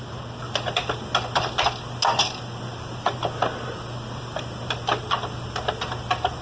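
Keystrokes on a Commodore VIC-20 keyboard: a run of separate, irregular key clicks as a short line is typed, with one louder keypress about two seconds in.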